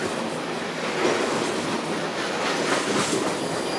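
Loaded coal train's hopper cars rolling along the rails, a steady rushing noise with no squeal or horn.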